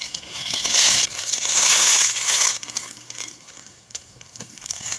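Dry leaves and brittle dead wood rustling and crackling as a rotting log is handled. The noise comes in bursts about a second in and through the next second and a half, then drops to a few faint crackles.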